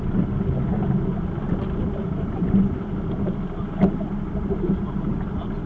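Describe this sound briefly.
Outboard engines of an RNLI inshore lifeboat running steadily at low speed.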